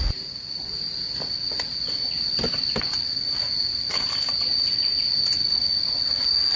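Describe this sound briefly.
Steady, high-pitched drone of insects such as crickets or cicadas.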